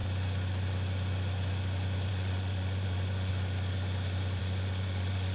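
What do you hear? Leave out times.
A borewell drilling rig's engine and air compressor running steadily, under the hiss of compressed air blowing a column of water high out of the borehole.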